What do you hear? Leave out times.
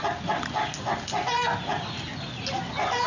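Chickens clucking over and over in short bursts.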